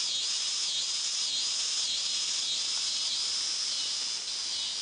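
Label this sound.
insects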